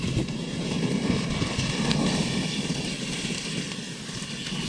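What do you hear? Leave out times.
Wood fire burning under a pan in an open barbecue hearth.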